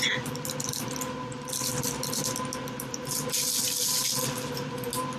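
Clear plastic bread bag crinkling and rustling in irregular bursts as it is handled and opened around a sausage bun, loudest about 1.5 and 3.5 seconds in.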